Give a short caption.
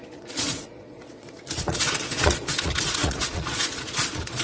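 Aluminium foil crinkling and crackling under a pizza as it is sliced with a plastic cutter, a dense run of irregular scrapes and clicks with a few short pauses.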